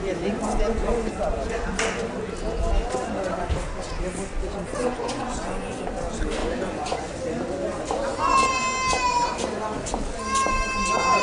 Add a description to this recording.
soundwalk through hall 3 of the dong xuan center, a vietnamese indoor market with hundreds of shops where you will find everything and anything (food, clothes, shoes, electrical appliance, toys, videos, hairdressers, betting offices, nail and beauty studios, restaurants etc.) the city, the country & me: march 6, 2011